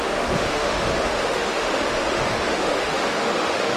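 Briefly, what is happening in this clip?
Steady rushing of a shallow river flowing over stones.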